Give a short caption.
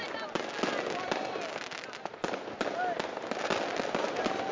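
Fireworks going off in a dense run of sharp bangs and crackles.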